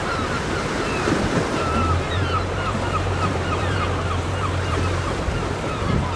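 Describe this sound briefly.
A flock of gulls calling over and over in short, quick cries, over a haze of wind and water noise. A boat engine's low, steady hum comes and goes underneath.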